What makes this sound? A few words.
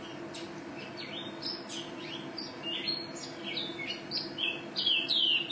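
white-eye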